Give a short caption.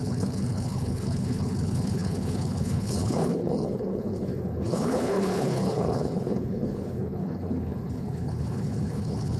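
2001 Chevrolet Silverado's 5.3L V8 running through long-tube headers, an X-pipe and side-exit dual exhaust, revving up hard several times and settling back to a steady run between revs. The rear tires spin during a burnout, with bursts of tire squeal during the hardest revs.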